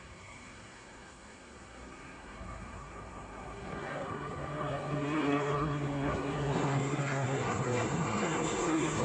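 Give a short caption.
ATR 72-500 twin turboprop (Pratt & Whitney PW127 engines) climbing out after takeoff and passing overhead.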